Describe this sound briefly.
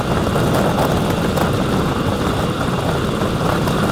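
Steady wind rush buffeting the microphone of a bike-mounted camera while cycling at speed on a paved road.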